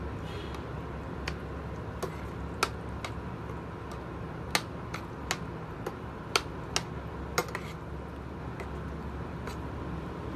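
A metal spoon stirring beans in tomato sauce in a stainless steel pan, clinking sharply against the pan about a dozen times at irregular intervals, over a low steady hum.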